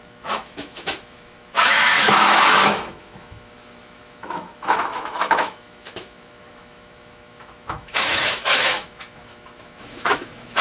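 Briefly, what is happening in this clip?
Workshop sounds: scattered short bursts and knocks of tools and wood being handled.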